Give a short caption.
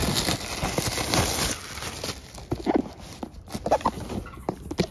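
Clear plastic shrink wrap being pulled off a cardboard box and crumpled.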